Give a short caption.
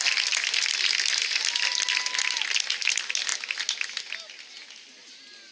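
Audience clapping and cheering, with a few long shouted calls over the applause.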